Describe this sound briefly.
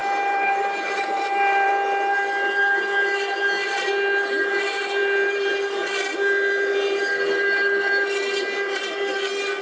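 CNC router spindle whining steadily at one high pitch while its tapered carving bit cuts relief into a wooden furniture part, with cutting noise underneath.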